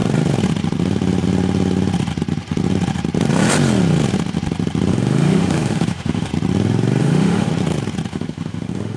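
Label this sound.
motorcycle engine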